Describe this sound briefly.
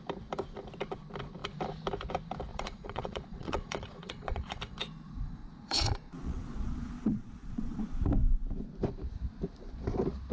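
Hands working on a motorcycle during reassembly: a run of small, uneven clicks and knocks of hard plastic and metal parts being handled and fitted.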